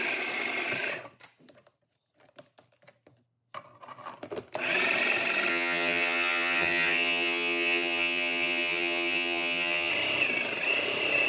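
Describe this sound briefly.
Small countertop food processor motor running at a steady whine, puréeing raw chicken meat with cream and eggs into a smooth paste.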